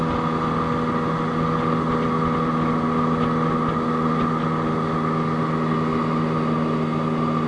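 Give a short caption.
Outboard motor driving a small open boat, running steadily at an unchanging pitch, heard from aboard.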